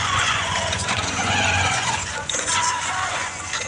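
Small electric motor and plastic gearbox of a toy RC rock crawler whirring steadily as it crawls over gravel under load, pulling a trailer carrying another RC car.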